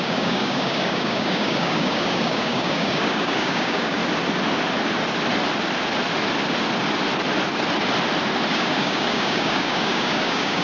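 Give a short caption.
Whitewater of a river rapid rushing and churning over rocks: a steady, full noise of moving water with no let-up.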